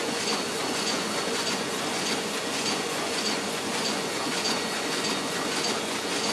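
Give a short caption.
MAN Roland 200 sheet-fed offset printing press running at speed, feeding and printing sheets: a steady mechanical running noise with a fast, regular clacking beat and a steady hum.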